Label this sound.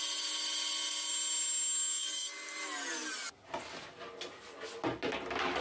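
table saw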